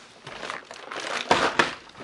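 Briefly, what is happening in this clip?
Handling noise from plastic tackle trays, fishing lures and a soft tackle bag being moved around: scattered clicks, knocks and rustling.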